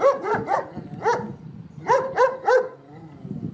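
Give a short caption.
A dog barking in short, sharp barks, some single and some in quick runs of two or three, with long gaps between. A rushing noise swells and fades under the first few barks.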